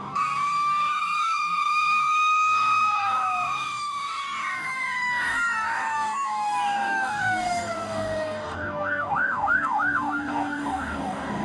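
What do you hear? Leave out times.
Sirens of responding fire and rescue vehicles, several wailing at once with their rising and falling pitches crossing each other.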